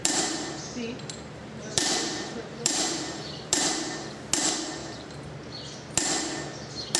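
A hand hammer strikes the head of a handled fuller set on a horseshoe about eight times, roughly once a second but unevenly. Each blow gives a sharp metallic clang that rings out and fades. This is the fuller groove being cut along the shoe.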